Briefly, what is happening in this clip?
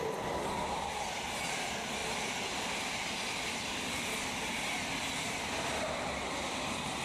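Freight train passing at speed on electrified track.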